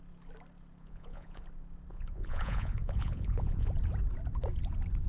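A hooked fish splashing and swirling at the river's surface as it is played on the line, in several short splashes. A low steady hum runs through the first half, and wind rumbles on the microphone from about two and a half seconds in.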